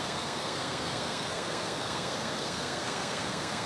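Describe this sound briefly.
Flash-flooded mountain stream, swollen by heavy rain, rushing and churning over rocks in a loud, steady wash of noise.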